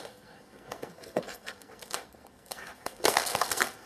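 Plastic wrapping on a packaged tray of mushrooms crinkling and rustling as it is lifted out of a basket and handled, in scattered crackles with a louder run of crinkling near the end.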